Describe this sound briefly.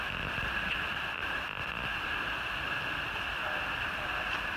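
Steady insect chorus making a high, even drone.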